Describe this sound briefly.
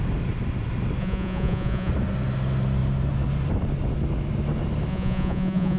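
Motorcycle engine running under way, its low note holding steady and shifting pitch a few times as the speed changes, over steady wind and tyre noise.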